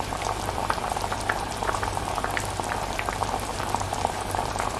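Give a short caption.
Pot of chilli simmering: thick sauce bubbling and popping in a steady, dense crackle, over a low steady hum.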